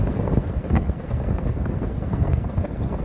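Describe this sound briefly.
NYC subway train running along the rails at speed, a steady rolling noise of wheels on track.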